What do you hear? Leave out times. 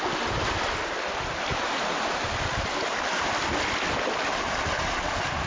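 Small waves washing in over sand at the water's edge: a steady wash and fizz of shallow seawater.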